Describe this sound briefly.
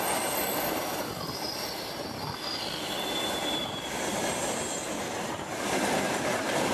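Freight train wagons rolling past close by: a continuous rumble and clatter of steel wheels on the rails that swells and dips as the cars go by. Thin high wheel squeals come and go over it.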